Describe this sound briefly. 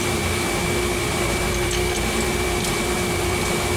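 Steady workshop machine hum, like a fan or air conditioner.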